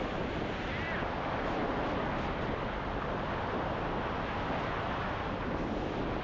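Ocean surf breaking and washing over shallow sand, with steady wind rumbling on the microphone.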